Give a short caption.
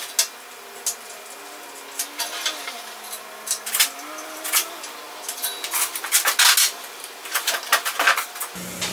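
Scattered light metal clinks and taps as steel tools, a tape measure among them, are handled against a square-tube steel workbench frame while its legs are measured and marked for cutting.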